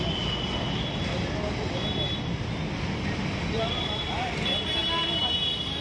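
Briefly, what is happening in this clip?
Busy city street traffic noise.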